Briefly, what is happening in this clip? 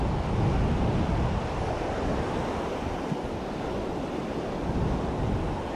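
Sea surf breaking and washing up on a sandy beach, with gusty wind buffeting the microphone.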